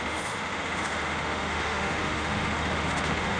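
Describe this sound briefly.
Hitachi ZX330 excavator's diesel engine running steadily at idle.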